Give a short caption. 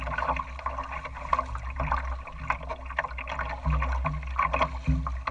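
Water splashing and gurgling against the hull of a small Northeaster Dory sailboat as it moves through choppy water, with a steady low rumble underneath.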